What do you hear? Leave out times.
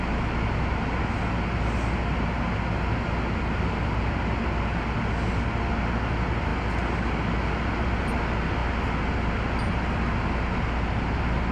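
Steady on-board noise of a Keio 7000 series electric commuter train, even throughout.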